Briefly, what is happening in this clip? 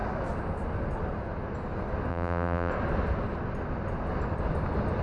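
Scania R440 truck cruising, heard from inside the cab: a steady low diesel drone mixed with road and wind noise.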